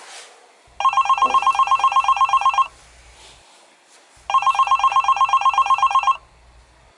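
Mobile phone ringing with a classic trilling telephone-bell ringtone: two rings of about two seconds each, a rapid warble of about ten pulses a second, with a pause between them.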